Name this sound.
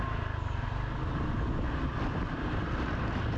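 motorcycle engine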